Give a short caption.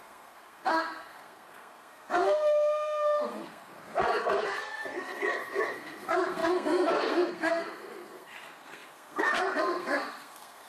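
Large dogs barking and whining.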